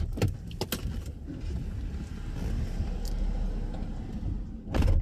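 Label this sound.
keys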